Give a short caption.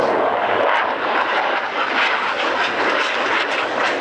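Jet engine of a Saab JAS-39 Gripen fighter, its single Volvo RM12 turbofan, flying a display pass overhead: a loud, steady rushing noise that does not let up.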